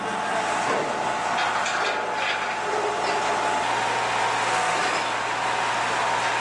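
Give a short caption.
A steady engine drone from heavy machinery.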